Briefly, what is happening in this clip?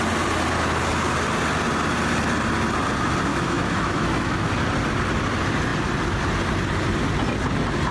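Engine of a log-laden Ford Canadian Military Pattern timber truck running as the truck drives past and pulls away.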